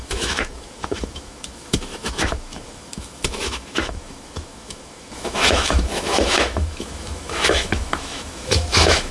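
Kitchen knife cutting a Korean radish on a wooden cutting board: irregular slicing and chopping, with a run of louder knocks of the blade on the board in the second half.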